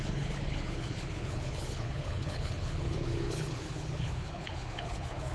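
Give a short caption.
Steady rubbing and scraping with a few faint clicks, over a low constant rumble.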